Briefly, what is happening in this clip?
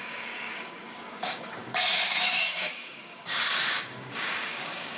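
Automatic tool change on a Yang Eagle SMV 600 vertical machining center, its umbrella-type tool carousel moving in to the spindle and back out.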